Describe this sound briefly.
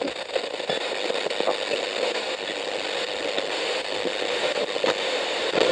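Steady crackling static with scattered faint clicks, like an old radio or a worn record.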